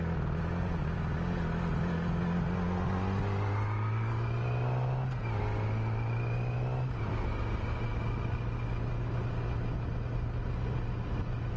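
Yamaha R6 inline-four engine under way: it holds low revs, then rises in pitch twice, with a short dip at each upshift about five and seven seconds in, and then runs steady, over rushing wind. The engine has a low-speed jerk and rough running that the owner suspects come from an ignition coil or dirty injectors.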